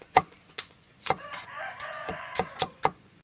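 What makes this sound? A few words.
knife chopping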